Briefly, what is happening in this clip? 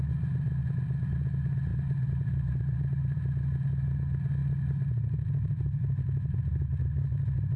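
Drag car's engine running steadily under light load while being driven, heard loud inside the stripped cabin as a constant low drone.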